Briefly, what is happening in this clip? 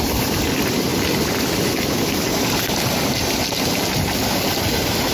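Boiling geothermal mud pots and steam vents, a steady noisy rumble with a few faint pops, mixed with wind on the microphone.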